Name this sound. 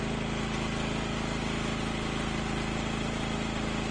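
engine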